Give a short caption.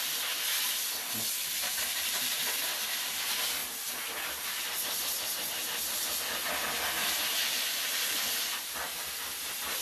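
Forced-air dog dryer switching on and blowing a loud, steady rushing hiss of air through its hose and nozzle onto a wet dog's coat. The level wavers a little as the nozzle is moved.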